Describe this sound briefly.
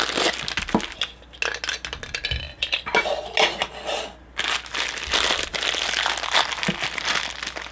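Plastic packaging crinkling and tearing as a Funko Soda figure is pulled out of its black plastic bag and bubble wrap, with many small crackles.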